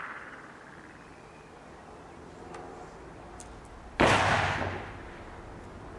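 One shot from a Frommer 37M semi-automatic pistol about four seconds in: a sharp crack followed by about a second of echo. At the start, the echo of a previous shot is still dying away.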